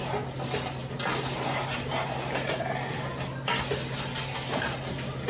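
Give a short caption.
Metal spoon stirring chunks of sweet potato in a pot, with a few light clinks of the spoon against the pot, over a steady low hum.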